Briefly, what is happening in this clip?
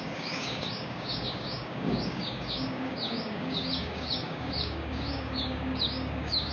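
Baby chick peeping over and over.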